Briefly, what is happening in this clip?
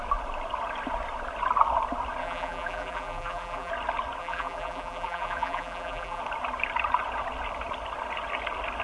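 Muffled sound of a shallow stream as heard from a camera underwater.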